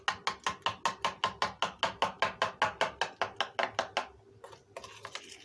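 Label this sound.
spoon in bowl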